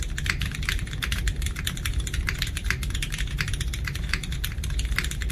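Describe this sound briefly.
Continuous typing on a custom tenkeyless mechanical keyboard (Bias v2 case): lubed MX Clear tactile switches with 63.5 g Sprit springs on an aluminium plate, under GMK white-on-black keycaps, with Cherry stabilisers.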